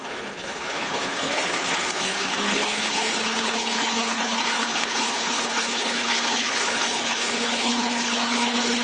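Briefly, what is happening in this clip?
Countertop blender blending a smoothie.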